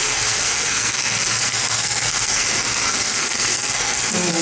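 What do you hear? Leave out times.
Stuffing sizzling in oil in a frying pan, a steady hiss.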